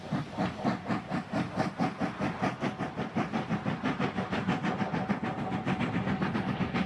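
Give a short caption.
Narrow-gauge steam locomotive 609.76 working hard past, its exhaust beats coming in a quick even rhythm over the rolling noise of the train.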